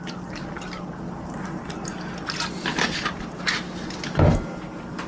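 Soy sauce being poured from a bottle over raw meat in a bowl: a faint trickle with scattered small clicks of bottle handling, then a single sharp knock about four seconds in, the loudest sound.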